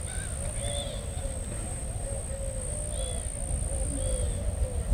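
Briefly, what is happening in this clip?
Waterfowl calling steadily on a lake, a chorus of quick repeated honking calls.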